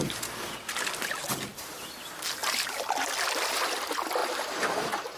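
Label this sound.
water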